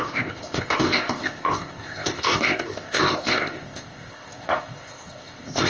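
Wooden spatula stirring scrambled egg and fried vegetables in a metal pan, scraping and knocking against the pan in irregular strokes. There is a short lull a little past the middle.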